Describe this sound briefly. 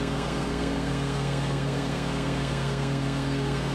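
Commercial zero-turn mower's air-cooled engine running steadily while mowing grass, at an even pitch with no revving.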